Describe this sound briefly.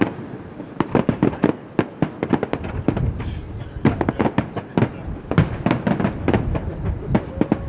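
Aerial fireworks display.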